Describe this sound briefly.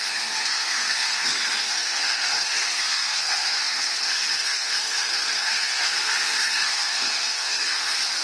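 Plaster spray gun on a long lance spraying a finish coat onto a ceiling: a loud, steady hiss of atomising air and material that does not break or change.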